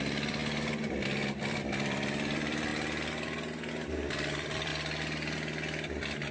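Farmtrac 6055 tractors' diesel engines running hard at high, steady revs under heavy pulling load, hard enough to lift the front wheels of one tractor off the ground.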